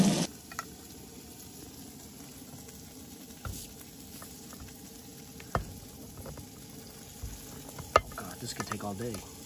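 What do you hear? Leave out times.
Diced red peppers sizzling in a cast-iron skillet, with occasional clacks and scrapes of a spatula stirring them.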